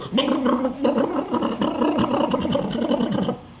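A man's voice, vocalising or speaking rapidly without words the recogniser could make out, breaking off about three and a half seconds in.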